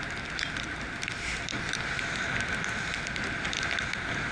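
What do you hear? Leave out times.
Wind and choppy water rushing past a moving boat in strong wind, with many sharp ticks and slaps of spray and chop hitting, over a steady mid-pitched hum.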